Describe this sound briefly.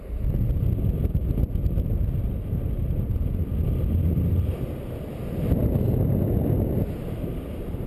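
Airflow of paraglider flight buffeting the pilot's camera microphone.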